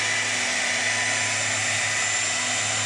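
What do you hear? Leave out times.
CNC wood router's HITECO spindle running at high speed while its bit carves a relief into a wooden panel: a steady high whine over hissing cutting noise and a low hum.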